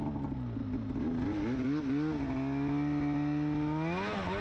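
Arctic Cat M8000 snowmobile's C-TEC2 800 two-stroke twin with an NPP exhaust, running under throttle on the trail. The engine note wavers for the first two seconds, holds steady, then climbs sharply about four seconds in and drops back near the end.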